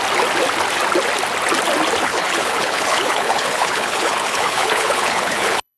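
Steady rushing water noise of an underwater scene, cutting off abruptly about five and a half seconds in; a louder, rough animal sound starts just before the end.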